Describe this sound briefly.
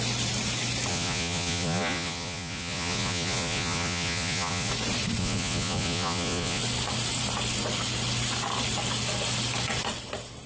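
Small plastic clicks and scrapes as the screw caps and seal rings are worked off cartons of chicken broth, over a steady hiss and a low hum.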